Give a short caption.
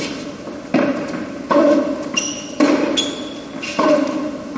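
Tennis rally on an indoor hard court.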